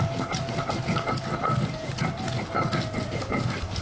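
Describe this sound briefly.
Kitchen utensils clicking and scraping in many quick, irregular strokes over a steady tone, as spices are handled and prepared.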